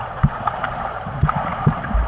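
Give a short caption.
Muffled underwater sound of a swimming pool picked up by a submerged camera: churning water with many low thumps.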